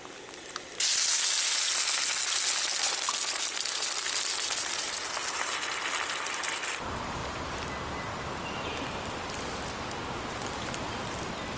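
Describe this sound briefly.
Food sizzling in a frying pan, heard in several abrupt cuts: a faint crackle.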